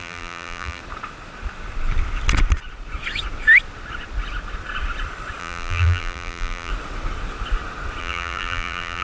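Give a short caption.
Spinning reel being wound in.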